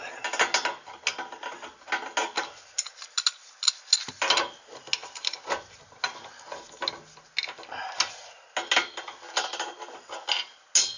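Adjustable wrench working the brass compression nuts of a 1-inch compression ball valve on copper pipe as they are tightened: an irregular run of sharp metallic clicks and scrapes.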